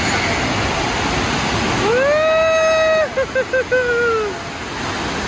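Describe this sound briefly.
Indoor wave pool and fountain jets making a steady rush of water, with children's voices echoing in the hall.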